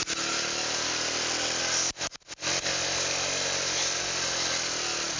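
Small motorcycle engine running steadily under way, with the sound cutting out briefly a little over two seconds in.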